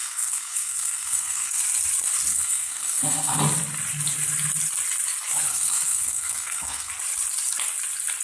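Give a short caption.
Pre-boiled chicken leg shallow-frying in a little oil on a dosa tawa.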